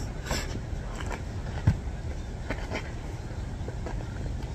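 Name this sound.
boxing punches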